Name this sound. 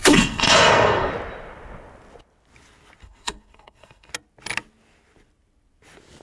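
rifle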